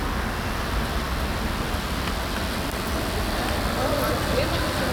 The tiles on the parking deck of the Megastores in The Hague are loose, separated by rubber elements. This causes a nice sound when driven over.